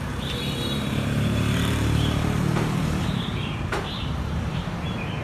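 Low rumble of passing vehicles that swells in the middle and fades, with small birds chirping now and then and one sharp click about four seconds in.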